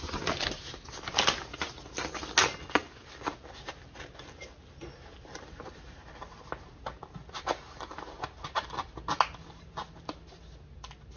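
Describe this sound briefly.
A sheet of paper being fed into an Empire No. 2 typewriter: irregular rustling and scraping of paper against the carriage, with scattered sharp clicks from the platen mechanism. The machine has trouble feeding this paper, which catches on a ledge and needs effort to get past.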